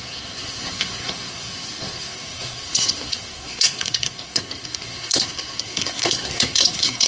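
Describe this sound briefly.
Hand ratchet wrench clicking as it runs down the bolts of a front wheel hub assembly.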